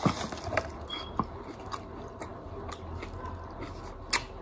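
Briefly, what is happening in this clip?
Close-up mouth chewing and smacking of a crunchy tostada salad: irregular wet clicks and crunches.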